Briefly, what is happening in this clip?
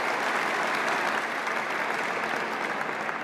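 An audience applauding.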